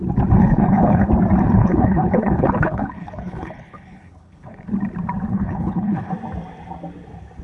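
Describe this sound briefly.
Scuba diver breathing underwater through a regulator.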